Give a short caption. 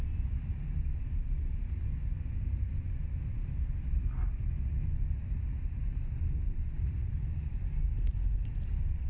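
Steady low rumble of a bus's engine and tyre noise heard from inside the passenger cabin while the bus is moving.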